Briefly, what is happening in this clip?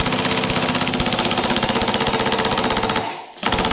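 Cordless impact driver hammering rapidly as it drives an M12 screw down through a small dimple die, forcing the die into a steel plate to form a dimple.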